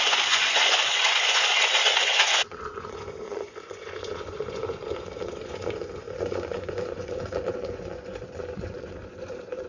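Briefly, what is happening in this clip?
Hot water being poured into a glass French press of coffee grounds.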